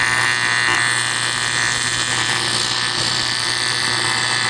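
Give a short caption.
AC TIG welding arc buzzing steadily as it melts filler into a hole in an aluminium motorcycle cylinder head.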